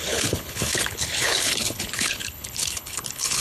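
Rigging rope being unwound from around a log: scraping and rustling of rope over bark with scattered small knocks and clicks.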